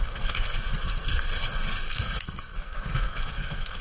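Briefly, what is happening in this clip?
Mountain bike ridden over a rough dirt and loose-stone trail: tyres rolling on the ground, with the chain and frame rattling and sharp knocks over bumps.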